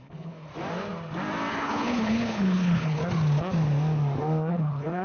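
Renault Clio rally car's four-cylinder engine approaching at race pace, loud, its revs dropping and rising repeatedly as it brakes and works through the hairpin, then climbing steeply near the end as it accelerates out.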